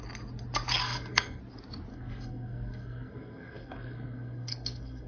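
Light clicks and rattling of 3D-printed plastic gear parts being handled and fitted together, loudest in a short cluster of clicks about half a second in, with a few lighter clicks near the end. A faint steady low hum runs underneath.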